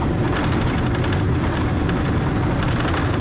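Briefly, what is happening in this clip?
Steady, loud rumble inside the cabin of a Boeing 777-300 rolling down the runway after touchdown: jet engine noise mixed with the rumble of the wheels on the runway.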